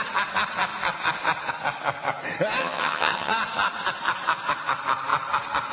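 Cackling laughter in quick, even 'ha-ha-ha' pulses, about four or five a second, starting suddenly out of silence.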